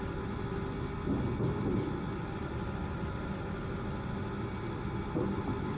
Riffa, Bahreïn - Oil extraction - Barhain
Désert du Bahrain - sur la route du "Three of Life"
Extraction sur le champ pétrolifère.
المحافظة الجنوبية, البحرين